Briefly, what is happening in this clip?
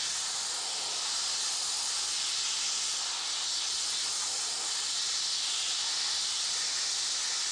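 Pressure-pot sandblaster nozzle blasting compressed air and sand onto rusted steel, with the sand valve opened only slightly.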